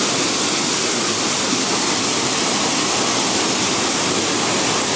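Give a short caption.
Waterfall of white water pouring over rock ledges: a steady, full rushing roar.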